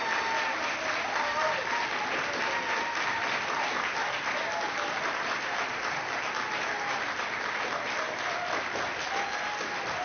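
A large audience clapping steadily, with shouts and whoops of cheering scattered above the applause.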